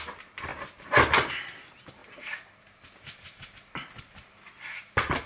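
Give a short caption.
Hands working mixed-bed ion-exchange resin down into the neck of a nearly full deioniser vessel: irregular knocks, taps and short gritty rustles.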